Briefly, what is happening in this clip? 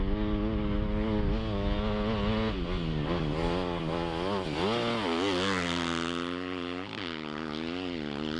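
2020 Honda CRF250R's single-cylinder four-stroke engine through a Yoshimura RS-9T full exhaust system, revving up and down repeatedly as the dirt bike is ridden hard through turns in sand.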